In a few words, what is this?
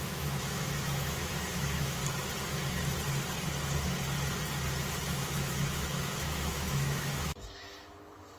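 kitchen fan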